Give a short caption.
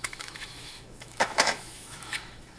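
Hand to Hand Wombat's plastic tower pieces being pulled apart and handled, clacking against each other in a string of short clicks and rattles.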